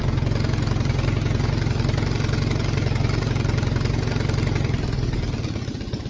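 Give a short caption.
The Minimax 1100r ultralight's Hummel engine idling steadily on the ground just after starting.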